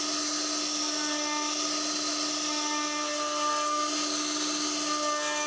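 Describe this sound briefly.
CNC router spindle running with a steady high whine as its bit carves a relief into a wooden door panel, over a hiss, with higher tones that come and go as it cuts.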